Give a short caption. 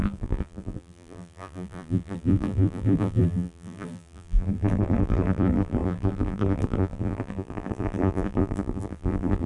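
Close-miked ASMR fingernail tapping.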